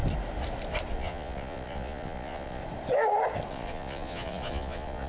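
A hound barks once, a short single bark a little over three seconds in, over a low steady rumble of wind on the microphone.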